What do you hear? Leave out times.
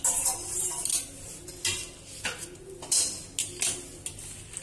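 Hands moving through water in a stainless steel bowl, lifting out chopped capsicum pieces: splashing and dripping, with sharp knocks and clinks against the steel.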